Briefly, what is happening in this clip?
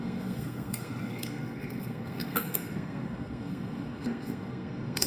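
A few scattered light clicks and clinks.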